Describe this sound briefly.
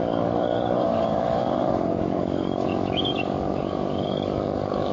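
A long passenger train's rear coaches rumbling over the rails as they pass and run away round a curve, while a level-crossing warning alarm sounds a steady tone on and off.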